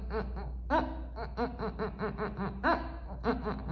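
A woman's voice in a quick run of short, laughter-like pulses, about four a second, with brief pauses about a second in and near three seconds.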